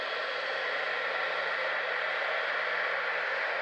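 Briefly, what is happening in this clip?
Boeing 777-300ER's two GE90 turbofan engines running steadily as the airliner taxis and turns onto the runway, a loud, even jet rush with a faint low hum beneath it.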